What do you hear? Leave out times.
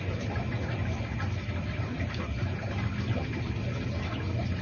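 Steady night forest ambience: a continuous rushing, water-like noise with steady high-pitched insect tones over it. Faint scattered small clicks run through it.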